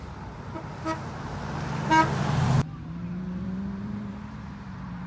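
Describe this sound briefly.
Cars driving past one at a time, each pass rising and falling in loudness.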